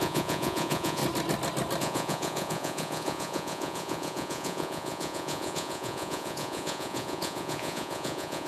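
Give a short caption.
CNY computerized embroidery machine stitching a pattern in its hoop: rapid, even needle strokes over a steady motor hum, in a test run after servicing.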